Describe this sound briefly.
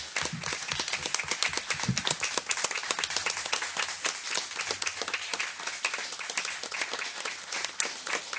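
Audience applauding, many people clapping at once in a meeting room.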